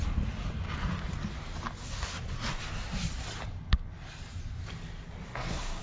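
Low rumbling wind and handling noise on a hand-held phone microphone as it is carried into a pickup's cab, with one sharp click about three and a half seconds in.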